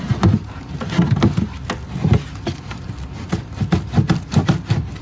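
Fluffy glue-and-borax slime being squished and kneaded by hand in a plastic tub: an irregular run of soft squishes, small clicks and low thuds.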